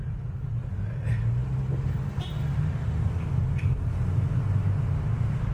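Car engine and road noise heard from inside the cabin while driving: a steady low hum with a few faint ticks.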